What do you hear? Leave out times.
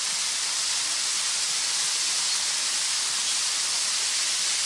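Water rushing out of an opened underground fire hydrant's standpipe in a loud, steady hiss as the hydrant is flushed, to clear out possibly dirty water and let the air out before the hose is coupled.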